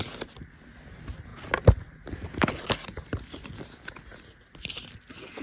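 Close handling noise of a cardboard collectible hang tag being turned over and moved in the fingers: scattered rustles, scrapes and sharp clicks, the loudest about one and a half seconds in.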